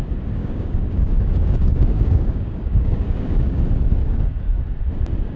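Low rumble of a Kawasaki C-1 transport jet's two Pratt & Whitney JT8D turbofans as it comes in on final approach, gear down, mixed with wind buffeting the microphone.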